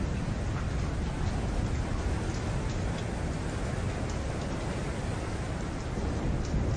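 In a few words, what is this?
rain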